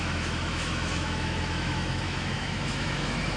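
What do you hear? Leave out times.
Diesel engine of a Thaco Forland 4WD truck, fully loaded with acacia logs, running steadily as it crawls along a dirt track.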